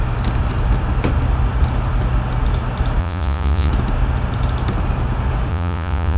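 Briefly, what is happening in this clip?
Computer keyboard keys being typed in irregular bursts of clicks, over a steady low hum.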